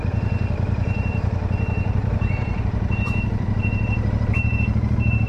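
Royal Enfield Super Meteor 650's 648 cc parallel-twin engine running steadily. Over it, a high beep repeats about three times every two seconds.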